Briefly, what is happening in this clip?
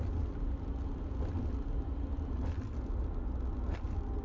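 Road and engine noise inside a moving van's cabin: a steady low rumble.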